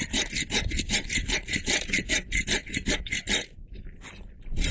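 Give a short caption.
Hand saw with an all-purpose blade cutting through a log in quick, steady back-and-forth strokes.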